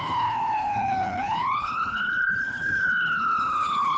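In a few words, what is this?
fire truck siren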